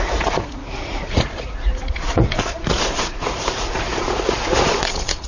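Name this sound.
packing gear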